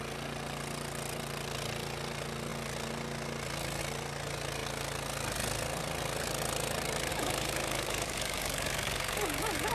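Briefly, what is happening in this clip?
Snow blower engine running steadily under load as it clears snow and throws it out of the chute.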